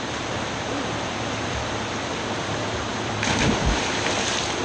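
A person jumping from a rock into a creek pool, hitting the water with a splash about three and a half seconds in. It sounds over a steady background hiss.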